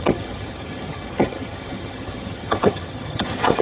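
Light plastic clicks from the parts of a GFB DV+ diverter valve being handled and pressed together, five short clicks in all, two of them close together a little before three seconds in.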